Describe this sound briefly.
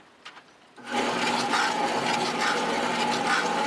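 Homemade foundry sand muller running, mixing green sand with clay and water.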